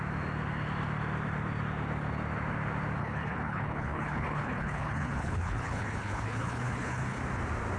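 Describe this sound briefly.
A steady, low-pitched engine drone in open air.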